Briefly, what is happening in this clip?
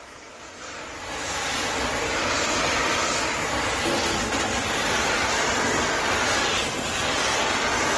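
Gas torch flame hissing steadily while heating a steel hub held in a puller.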